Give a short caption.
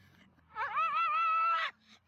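Husky-type dog giving loud, high, wavering howl-yells, three calls in a row.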